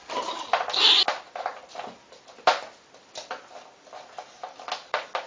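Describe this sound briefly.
Miniature pinscher snarling and growling in angry bursts, the warning of a dog guarding its box.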